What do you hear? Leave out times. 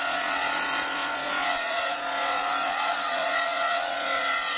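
Table saw starting up, its blade rising to a steady whine.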